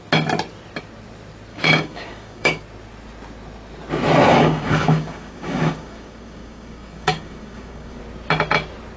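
A knife blade tapping and scraping against a white ceramic serving plate as whipped cream is smoothed along the cake's edges: a scatter of sharp clicks, with a longer rough scrape around the middle.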